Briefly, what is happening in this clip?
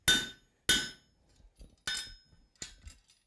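Hand hammer striking a steel drift driven through a red-hot bar over the anvil's pritchel hole, opening up a punched hole.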